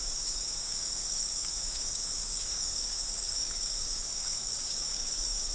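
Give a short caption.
Steady, high-pitched insect chorus trilling without a break, over a low rumble that rises and falls.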